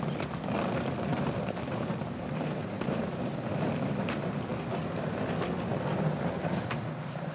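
Wheels of a hard-shell rolling suitcase rumbling over a concrete sidewalk, with a few sharp clicks as they cross pavement joints. The rumble drops away near the end.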